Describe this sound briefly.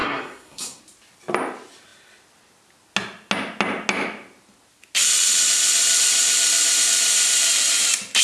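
Short scrapes and taps from an awl marking through a steel figure-8 tabletop fastener.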